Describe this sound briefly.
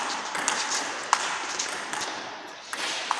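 Table tennis rally.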